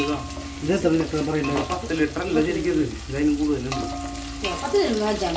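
Food frying in hot fat in a cooking pot while being stirred with a ladle, with repeated scraping clicks against the pot. Under it runs a wavering, pitched background sound that bends and holds its notes.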